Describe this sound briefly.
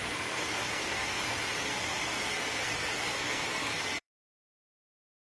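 Wet-and-dry vacuum cleaner running steadily at minimum power, its hose sucking up water seeping in at the foot of the wall.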